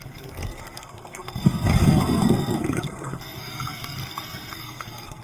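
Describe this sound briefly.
Scuba diver breathing through a regulator underwater.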